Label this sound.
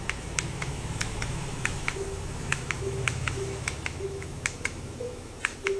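TV remote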